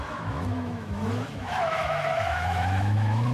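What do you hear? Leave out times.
Chevrolet Corvette C6's V8 drifting, its revs rising and falling again and again.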